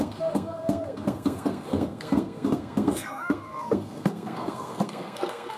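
Steady hand clapping in gloves, about four claps a second, with voices calling out behind it.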